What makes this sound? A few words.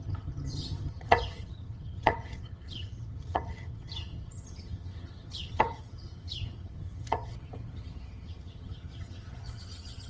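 knife chopping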